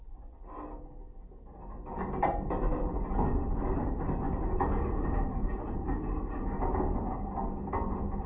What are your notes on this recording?
a piece of rusty barbed wire, probably from the soviet times. contact microphones